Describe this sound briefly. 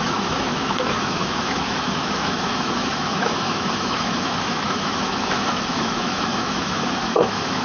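Water churning steadily down a whirlpool vortex: a constant rushing noise with a low hum, broken by a few short sharp clicks as plastic toys are handled over it.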